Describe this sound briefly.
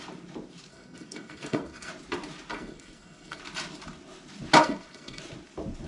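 Scattered light taps and clicks as milk-soaked cookies are laid in a disposable aluminum foil pan.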